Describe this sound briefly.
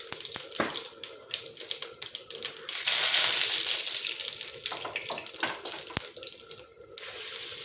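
Kitchen work at the stove: utensils clinking.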